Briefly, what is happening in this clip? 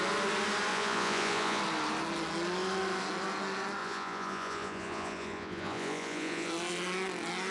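Several small race cars racing on a dirt oval, their engines revving up and down in overlapping rising and falling notes as they lap.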